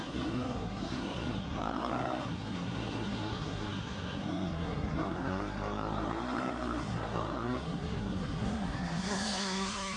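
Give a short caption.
Dirt bike engine revving up and dropping back again and again as the rider works the throttle around a motocross track.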